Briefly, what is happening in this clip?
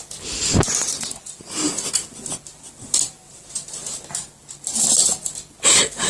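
A Havanese puppy's paws pattering and scrabbling irregularly on a wood-look floor.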